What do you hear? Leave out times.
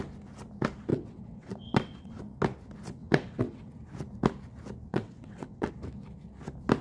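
Tarot deck being shuffled by hand.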